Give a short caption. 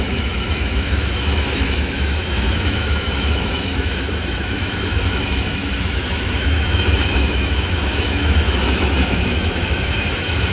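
DB Cargo Class 185 electric locomotive hauling a long intermodal freight train of container wagons past at speed.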